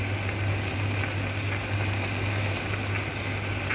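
Creamy chicken and spinach filling simmering in a pan, a steady hiss, over a constant low hum.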